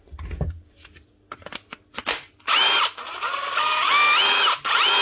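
A cordless DeWalt 18V XR brushless impact driver run free in three trigger pulls beginning nearly three seconds in, its motor whine climbing in steps as it speeds up. It runs normally, with no fault heard. Before that come a few light clicks and a thump as the battery is fitted.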